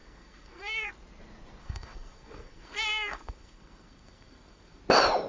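A black cat meowing twice, a short call about half a second in and a longer one about two and a half seconds in, each rising and falling in pitch. About four and a half seconds in comes a short, louder burst of hissy noise.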